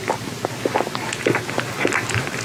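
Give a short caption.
Newborn Bull Pei puppies suckling at their mother's teats.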